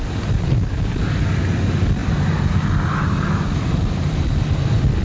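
Storm wind buffeting the microphone in a steady low rumble, with a soft rushing hiss that swells about a second in and fades again past the middle.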